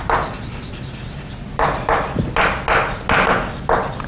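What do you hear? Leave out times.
Chalk writing on a blackboard.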